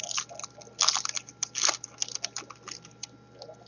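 Foil wrapper of a 2012 Topps Prime football card pack being torn open and crumpled by hand: quick sharp crackling, loudest a second or two in, then thinning out.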